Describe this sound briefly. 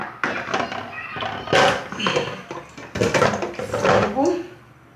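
Raw chicken pieces tipped from a plastic bowl into an aluminium pot, landing as a few short wet slides and thuds.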